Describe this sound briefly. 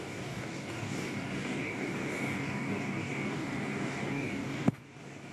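Automatic car wash heard from inside the car: water spraying against the windows over a steady low machinery hum.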